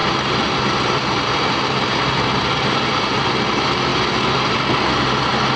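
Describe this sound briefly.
Sheldon EXL5628 tool room engine lathe running under power, its spindle and gear train turning: a steady mechanical whir over a low hum, with no change in speed.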